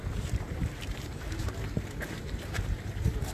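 Wind rumbling on a phone microphone, with indistinct voices of a crowd and a few short clicks.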